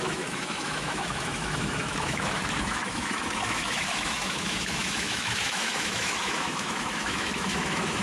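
Spring water running steadily at a campsite water source, a little fuller in the middle.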